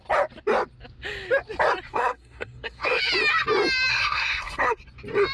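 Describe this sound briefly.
Dog barking in quick, high yips as it goes for the moving windshield wipers.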